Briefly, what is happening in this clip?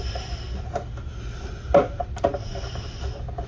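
Plastic clips on the Xbox Series X casing being pried open.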